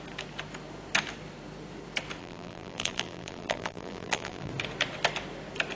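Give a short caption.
Typing on a computer keyboard.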